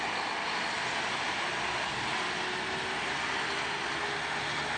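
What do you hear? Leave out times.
City route buses driving through a turn and pulling away, engines running and rising in pitch as they gather speed.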